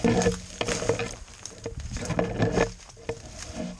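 Footsteps crunching through crusted snow and dry leaf litter, in two loud stretches: one of about a second near the start and a shorter one past the middle.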